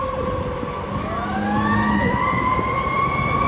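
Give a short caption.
Fire engine siren.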